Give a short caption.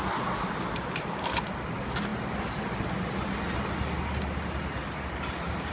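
Steady city street traffic rumble.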